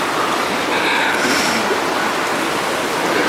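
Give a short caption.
Steady outdoor background hiss in the stand.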